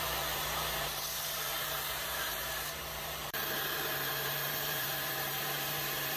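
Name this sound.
sanding machine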